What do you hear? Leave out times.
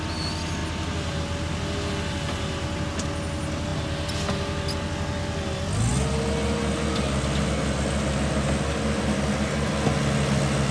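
Caterpillar skid steer loader's diesel engine running steadily as the machine drives and works dirt, its engine and hydraulic note shifting in pitch a few times.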